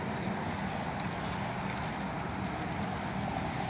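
Steady, faint low rumble of distant road traffic, with no single vehicle standing out.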